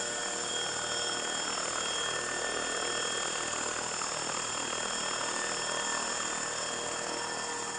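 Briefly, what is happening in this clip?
Frenzy 600E electric RC helicopter on a 5S battery, hovering: a steady high-pitched motor whine over the rotor noise.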